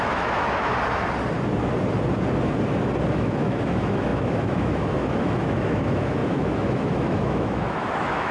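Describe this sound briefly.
Busy multi-lane road traffic: cars passing one after another, their noise swelling and fading in waves.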